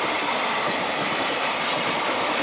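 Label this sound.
freight train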